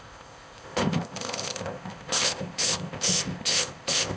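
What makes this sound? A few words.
ratchet wrench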